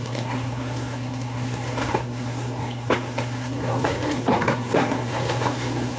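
Close-up eating sounds: a person biting and chewing a steamed siopao bun, with a few short sharp mouth smacks and clicks, the loudest two just past the middle, over a steady low hum.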